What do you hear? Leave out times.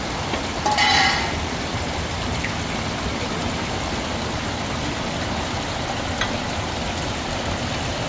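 Fast river water rushing, a steady hiss.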